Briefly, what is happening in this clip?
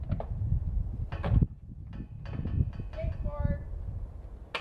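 Skateboard wheels rolling over wooden planks with a low rumble.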